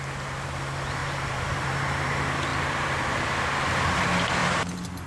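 A car passing on the road, its tyre noise swelling steadily louder before cutting off abruptly near the end.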